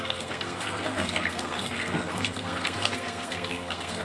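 Thick curry gravy bubbling as it simmers in an aluminium kadai, a steady run of small pops and gurgles.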